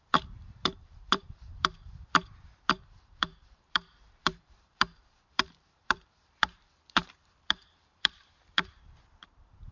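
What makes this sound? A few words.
hatchet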